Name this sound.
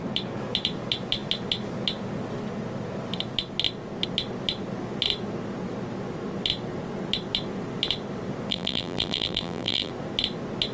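Geiger counter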